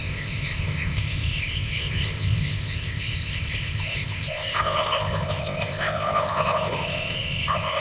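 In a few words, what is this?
wild turkey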